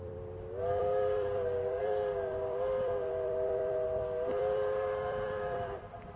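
A steam locomotive's chime whistle sounding one long blast of about five seconds, several notes at once in a chord that wavers slightly in pitch. It starts softly, swells to full strength, then cuts off, with a fainter tone lingering briefly after.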